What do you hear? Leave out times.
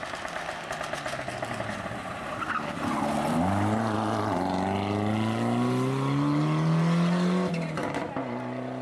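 Two rally cars driven hard, one after the other. First a Ford Escort RS Cosworth's turbocharged four-cylinder accelerates toward the camera, its note climbing and dropping back at each gear change.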